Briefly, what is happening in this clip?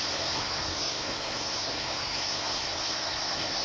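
Small waterfall splashing steadily, a rushing hiss that slowly fades as the sound moves farther away from it.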